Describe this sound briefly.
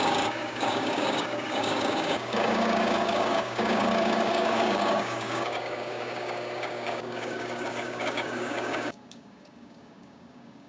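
Angle grinder with a cut-off wheel slicing through steel angle iron, a loud steady high-pitched hiss.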